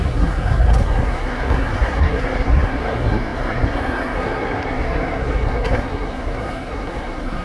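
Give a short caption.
Street ambience at night: an engine running somewhere along the street, a steady hum that drifts slowly in pitch, over a low uneven rumble with a few faint clicks.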